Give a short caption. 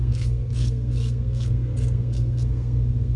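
Executive Shaving Co. Outlaw stainless steel double-edge safety razor scraping through lathered stubble on an across-the-grain pass, in short quick strokes.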